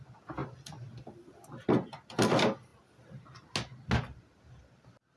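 Kitchen dishes and cookware being handled: a sharp knock about one and a half seconds in, a short clatter just after, then two more knocks a little later.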